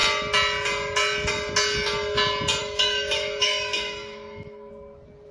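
Church bell struck in quick succession, about three strokes a second for some four seconds, then left to ring on and die away.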